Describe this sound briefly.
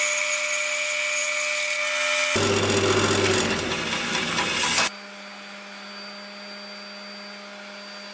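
Light clicks and taps of small wooden parts being handled.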